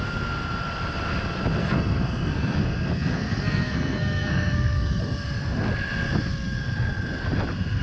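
Zipline trolley pulleys whirring along the steel cable, a thin whine that slowly falls in pitch as the rider loses speed. Heavy rumble of wind on the microphone underneath.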